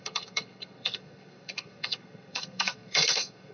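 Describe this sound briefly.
Light, irregular clicks and taps from fingers handling an opened metal pull-tab food tin.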